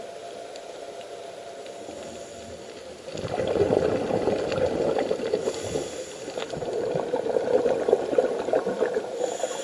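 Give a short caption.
A scuba diver breathing through a regulator underwater: surges of exhaled bubbles rumbling past the camera, with short hisses of inhalation between them, about four breaths. Faint crackling clicks sound throughout.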